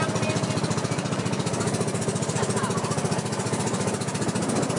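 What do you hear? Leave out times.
Outrigger boat's engine running steadily, with a fast, even chugging.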